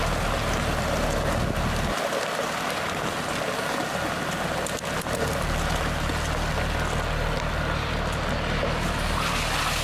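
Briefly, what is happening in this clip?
Water truck's PTO-driven pump spraying water from the rear spray heads onto gravel, a steady hiss, over the low drone of the truck's Caterpillar C7 diesel engine pulling in first gear; the low drone drops out briefly a few times.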